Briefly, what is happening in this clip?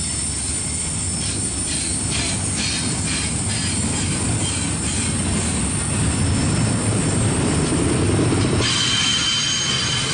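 Union Pacific diesel locomotives, led by a Tier 4 EMD SD70ACe, pass close by under power with a loud, deep engine drone.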